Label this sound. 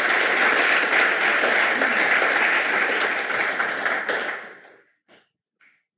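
applause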